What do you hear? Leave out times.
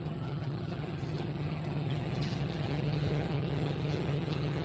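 An engine running steadily with a low hum, slowly growing louder.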